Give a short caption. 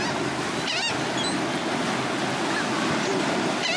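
A flock of gulls calling.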